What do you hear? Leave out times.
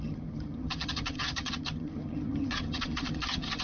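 Plastic puzzle cube being solved by hand: runs of quick clicking and scraping as its layers are twisted, broken by short pauses.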